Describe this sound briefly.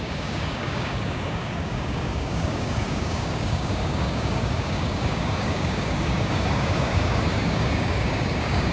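Ocean surf washing and breaking on a sandy beach, with wind buffeting the microphone in a steady low rumble.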